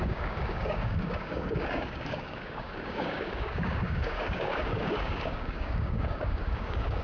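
Sea water sloshing and splashing unevenly against rocky shore, with wind buffeting the microphone in gusts.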